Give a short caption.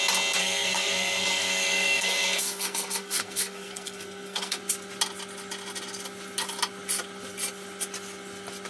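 Steady mechanical hum made of several held tones.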